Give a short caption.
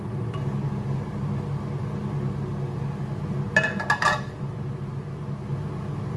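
A steady low mechanical hum.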